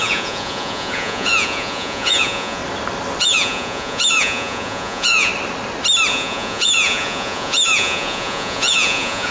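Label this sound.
gull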